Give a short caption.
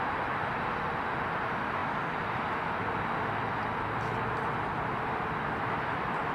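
Steady outdoor rushing noise, like distant city traffic.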